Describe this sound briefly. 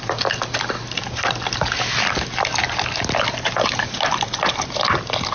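A dog eating soaked kibble from a plastic tub: irregular wet chewing and crunching, with many quick clicks of teeth and snout against the food and the container.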